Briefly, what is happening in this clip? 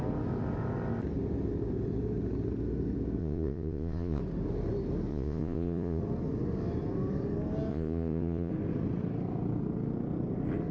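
Sportbike engine running under way with wind noise, heard from the rider's seat.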